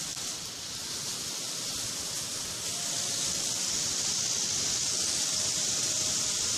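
A steady high hiss that slowly grows louder, with a single sharp click about a third of a second in. There is no thunder rumble.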